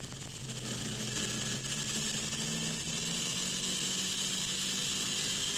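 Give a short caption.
Motorcycle engine running at changing speed, its pitch rising and falling again and again as it accelerates and eases off through a run of bends, under a steady rush of wind noise.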